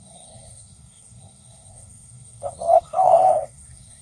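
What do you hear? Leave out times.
Spotted dove cooing.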